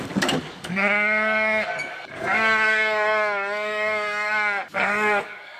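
A ewe bleating loudly three times: a short bleat, then a long drawn-out one, then a short one. A brief clatter at the very start.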